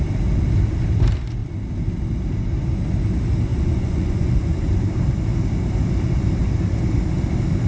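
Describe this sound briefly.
A Boeing 767-300's jet engines at takeoff power, heard from inside the cabin over the wing: a steady, deep rumble through the takeoff roll and climb-out.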